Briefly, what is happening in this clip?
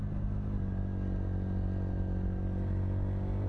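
Honda CBR125R's 125 cc single-cylinder four-stroke engine through an Ixil Hyperlow aftermarket exhaust, heard from the rider's seat while riding.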